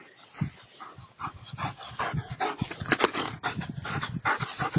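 German Shepherd dogs panting hard after a run, in quick, rough breaths that grow louder about two seconds in.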